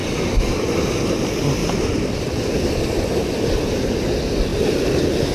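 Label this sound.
ocean waves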